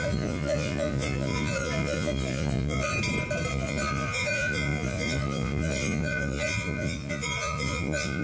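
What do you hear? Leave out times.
Many cowbells on a herd of cattle ringing together without pause as the cows walk and graze, a dense, overlapping clangour of several bell pitches.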